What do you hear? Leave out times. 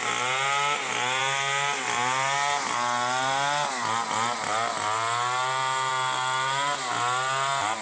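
Petrol chainsaw cutting into a tree trunk.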